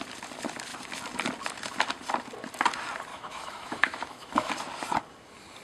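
Dry roots and clinging soil crackling and snapping as gloved hands pull and twist apart a dug-up lily bulb clump tangled with dahlia roots. The crackles come irregularly and stop about five seconds in.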